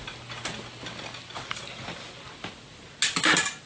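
Handling noise from a handheld camera being carried: scattered light clicks and taps over a faint steady hum, with a brief louder rustle about three seconds in.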